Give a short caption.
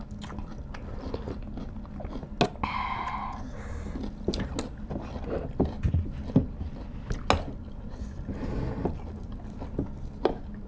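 Close-up mouth sounds of people eating chicken by hand: chewing and biting, with scattered sharp clicks and crunches throughout.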